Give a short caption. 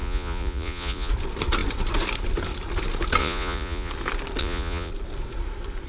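Mountain bike riding a rough dirt singletrack: tyres crunching over the ground and the bike clicking and rattling over bumps.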